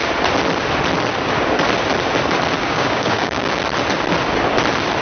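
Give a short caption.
Dense, unbroken barrage of large firecrackers and aerial crackers bursting, so many reports so close together that they merge into one continuous loud crackling din.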